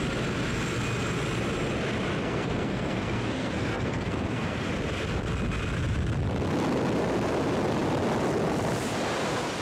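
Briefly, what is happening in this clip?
Steady drone of a jump plane's engine with wind at the open door.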